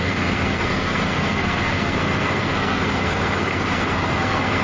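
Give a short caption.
Car engine idling steadily while waiting at a closed level crossing, with a thin steady high-pitched tone alongside.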